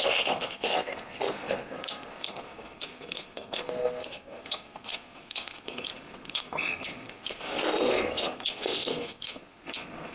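Close-miked chewing of sauced meat pulled off the bone: wet mouth clicks and smacks several times a second, with longer, noisier stretches near the start and again about eight seconds in.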